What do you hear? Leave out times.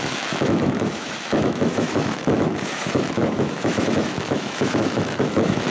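Fireworks display going off.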